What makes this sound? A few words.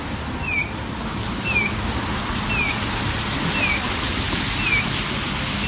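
chirp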